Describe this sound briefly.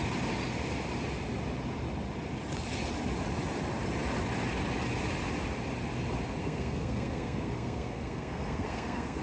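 Ocean surf breaking and washing up a sandy shore, a steady rushing that gently swells and eases with the waves, with wind buffeting the microphone.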